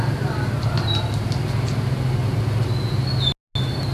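A steady low hum throughout, with faint light ticks and two short high squeaks, one about a second in and one near the end. The audio cuts out for a moment near the end.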